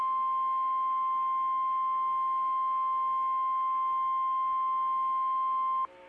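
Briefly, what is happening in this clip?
NOAA Weather Radio's 1050 Hz warning alarm tone.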